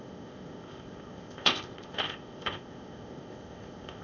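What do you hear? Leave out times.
Pearl beads and fishing line being handled: a few small clicks and rustles as beads knock together and the line is pulled through.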